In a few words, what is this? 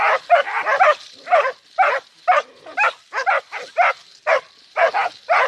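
dog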